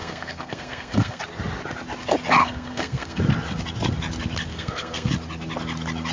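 A dog panting in short, irregular bursts.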